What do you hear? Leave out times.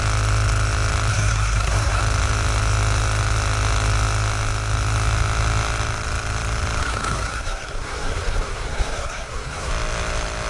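A 1964 Velosolex moped's small two-stroke engine running under way.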